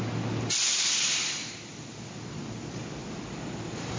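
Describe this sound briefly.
A stopped Kintetsu electric train hums steadily at the platform.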